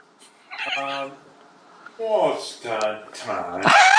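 Three short, faint vocal sounds from a distance, one about a second in and two close together near the end, heard over a video call.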